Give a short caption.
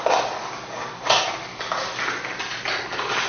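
Plastic and cardboard packaging rustling and crinkling in short spells as vacuum accessories are unwrapped by hand.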